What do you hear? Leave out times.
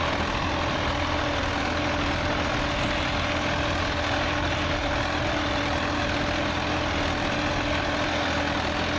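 Swaraj 855 tractor's three-cylinder diesel engine running steadily under load while pulling in the field.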